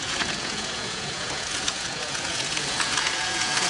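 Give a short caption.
Background hubbub of a busy hall, with scattered handling clicks and knocks.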